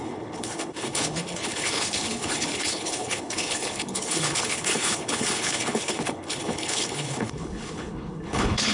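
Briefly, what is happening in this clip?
Kitchen handling sounds: dishes and utensils clinking and knocking.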